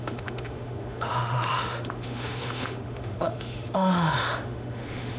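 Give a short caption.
A plastic squeeze bottle squirting liquid onto a hard floor in several wet, sputtering bursts over a steady low hum.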